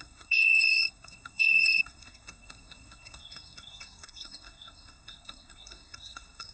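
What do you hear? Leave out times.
Lucky FF918-C fish finder beeping in pairs: a longer beep that dips slightly in pitch.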